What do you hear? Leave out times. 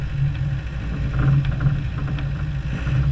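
Land Rover Defender 90 engine running steadily as the truck drives along a trail, a continuous low drone.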